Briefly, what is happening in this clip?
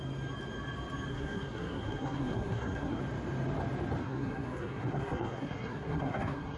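Kinkisharyo P3010 light-rail train accelerating out of the station: a steady electric motor hum and whine that builds.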